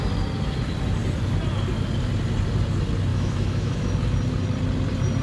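A lifted pickup truck on oversized wheels driving slowly past, its engine and road noise a steady, deep rumble.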